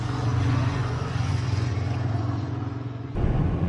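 A steady low vehicle engine hum. A little over three seconds in it switches abruptly to the louder low rumble of engine and tyre noise heard inside a car cabin at highway speed.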